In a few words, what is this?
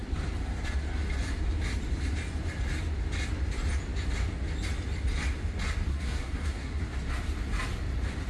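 freight train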